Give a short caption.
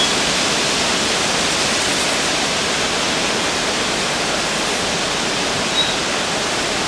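Steady outdoor hiss of rural background noise.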